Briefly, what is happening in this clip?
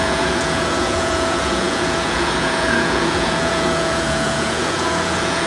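Shark upright vacuum cleaner running steadily as it is pushed over carpet: an even rush of air with a steady motor tone.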